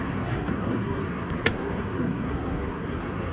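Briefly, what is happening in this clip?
Birds calling in the background.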